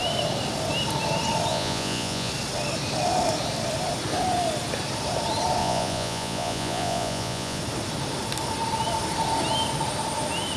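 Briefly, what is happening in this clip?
Spotted doves cooing: a long run of short, low coos that rise and fall, repeated over and over. Runs of faint, high chirping notes from another bird sit above them.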